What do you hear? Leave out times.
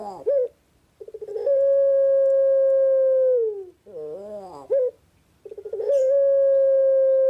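Puter pelung (Barbary dove, Streptopelia risoria) cooing repeatedly.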